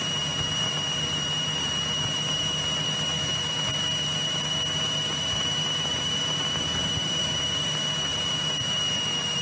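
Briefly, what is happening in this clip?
1964 Cessna 172E Skyhawk's engine and propeller running steadily at climb power, heard in the cabin as a constant drone.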